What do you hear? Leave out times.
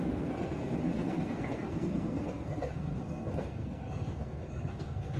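A KRL electric commuter train running past on the tracks.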